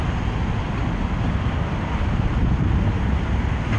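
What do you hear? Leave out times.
Road traffic noise: a steady rumble of passing cars.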